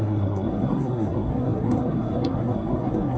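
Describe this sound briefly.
Steady road and tyre noise of a car at highway speed, heard from inside the cabin.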